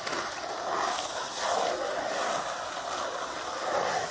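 Skateboard wheels rolling and carving across a concrete bowl: a continuous rumble that rises and falls as the rider crosses the flat and climbs the transition, with a light click near the end.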